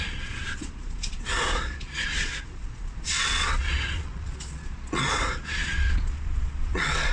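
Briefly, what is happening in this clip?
A man breathing hard and forcefully through a set of single-arm kettlebell reps.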